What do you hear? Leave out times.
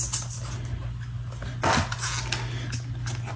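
Plastic multi-disc DVD case being handled and opened: a few light clicks and scrapes.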